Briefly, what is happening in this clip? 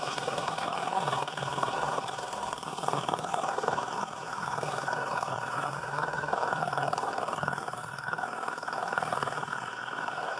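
Scroll saw running with a number 3 blade cutting through two taped-together layers of quarter-inch wood: a steady mechanical running sound with a constant low hum throughout.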